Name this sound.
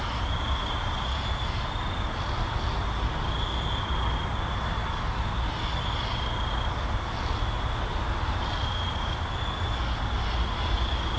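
insect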